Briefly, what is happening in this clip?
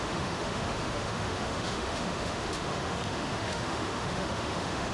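Mountain river water rushing steadily over rocks.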